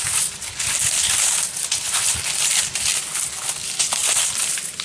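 Brown honeycomb kraft paper packing wrap being pulled open and crumpled by hand: a continuous run of irregular crinkles and small tearing crackles.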